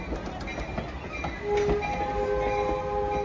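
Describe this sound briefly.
Baldwin-Lima-Hamilton RS-4-TC diesel switcher pulling a passenger train past.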